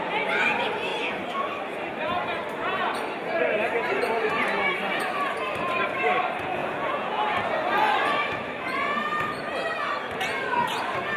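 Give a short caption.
Basketball dribbling on a hardwood gym floor during play, under echoing voices of the crowd and players.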